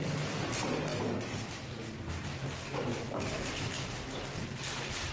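Scattered light clicks and clacks over a low murmur of voices.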